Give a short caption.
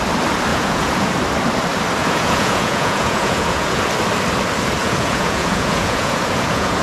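Steady rush of river rapids, water running over rocks in an even hiss.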